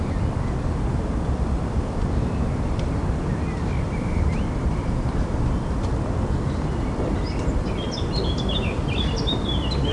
köln, mediapark, bridge - trains at different speed
pedestrian bridge, different trains, bikers, pedestrian, flies and a dog passing at different speeds on a late spring evening, nice weather.